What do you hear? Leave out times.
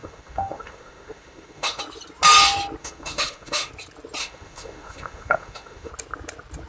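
Spices being crushed by hand with a stone on a stone rolling board used as a grinding slab.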